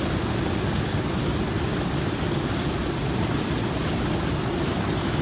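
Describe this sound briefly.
Wright R-1820 Cyclone nine-cylinder radial engines of a B-17 Flying Fortress idling together with propellers turning: a loud, steady low rumble that does not change.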